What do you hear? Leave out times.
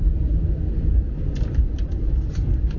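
Steady low rumble in the cabin of an Airbus A320-family airliner rolling out along the runway after landing and slowing toward the taxiway, with a few light clicks.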